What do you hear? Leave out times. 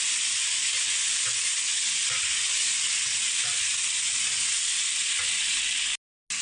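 Whole garlic cloves sizzling in hot oil in a wok, with light spatula scrapes.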